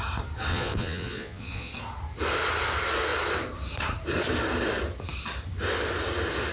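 A person blowing hard onto a glued rubber sandal sole in three long puffs of about a second each. A sharp click comes about a second in.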